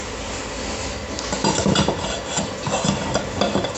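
Light clinking and clattering of small hard objects being handled on a workbench, starting about one and a half seconds in and coming in a quick irregular series.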